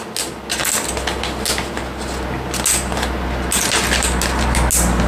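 Tiny plastic micro building blocks clicking and tapping as they are handled and pressed together by hand: an irregular scatter of short, sharp clicks.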